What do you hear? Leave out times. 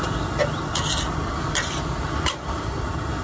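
Metal ladle scraping and knocking against a large wok as noodles and vegetables are stir-fried.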